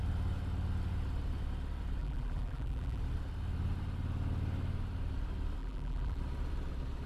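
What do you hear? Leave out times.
Harley-Davidson Road Glide's V-twin engine pulling steadily under way, its pitch climbing a few times as the throttle opens, under a steady rush of wind and road noise.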